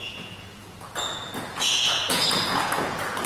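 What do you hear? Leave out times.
Table tennis rally: the celluloid ball clicks and pings off the bats and table several times, each hit a sharp click with a short ringing tone.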